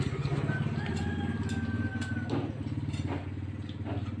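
A small engine idling steadily, with a few light clicks over it and a thin, steady whistle-like tone from about a second in to midway.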